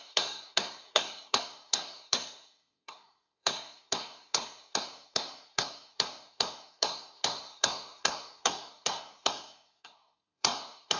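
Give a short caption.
Hammer tapping on a homemade half-inch-pipe driver, pressing the pickup tube into the body of a Melling high-volume oil pump. It makes a long series of sharp metallic taps, each with a short ring.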